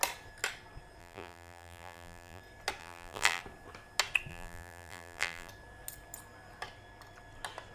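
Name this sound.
cutlery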